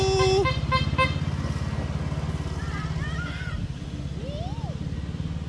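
A small utility vehicle's horn gives one long honk and then three quick short toots, over the steady, pulsing run of its engine. Faint voices follow.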